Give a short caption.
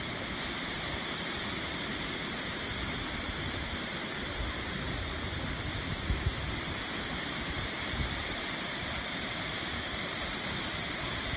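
Fairy Falls, a small fan-shaped waterfall, pouring steadily onto rocks with the creek rushing below it: a constant, even rush of water.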